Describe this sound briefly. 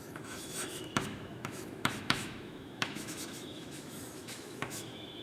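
Chalk writing on a chalkboard: scratching strokes, with several sharp taps of the chalk against the board spread through.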